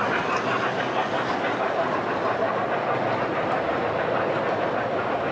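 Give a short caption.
Model steam train running past on layout track.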